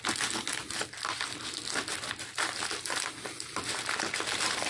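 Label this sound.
plastic envelope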